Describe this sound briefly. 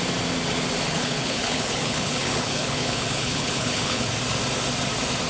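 Cabin sound of a Cessna 206's flat-six piston engine and propeller running steadily at low approach power over rushing air noise.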